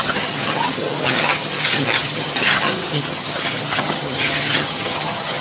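Forest ambience: a steady insect drone at two high pitches, with scattered clicks and faint, low, speech-like murmurs.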